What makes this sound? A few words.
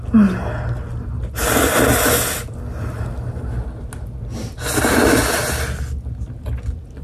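breath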